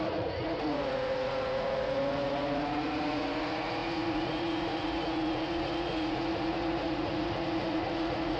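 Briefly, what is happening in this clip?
BMW E36 engine held at high revs during a burnout, the rear tyres spinning and smoking against the surface.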